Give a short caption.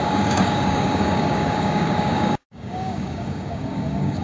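WAP-5 electric locomotive running with a steady hum and a constant high whine from its machinery.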